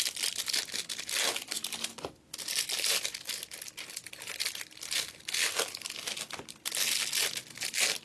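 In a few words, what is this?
plastic wrapping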